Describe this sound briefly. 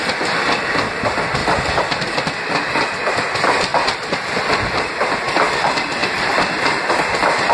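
Passenger train coaches rolling past close by at speed, their wheels clattering steadily over the rail joints over a continuous rushing rail noise.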